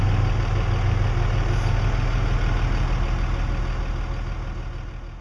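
A vehicle engine idling steadily, a low even hum that fades away near the end.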